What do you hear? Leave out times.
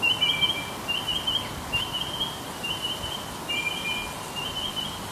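A bird calling.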